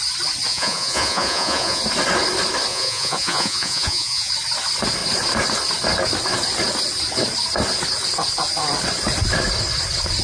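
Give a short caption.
Insects trilling steadily at a constant high pitch, with scattered small clicks and knocks.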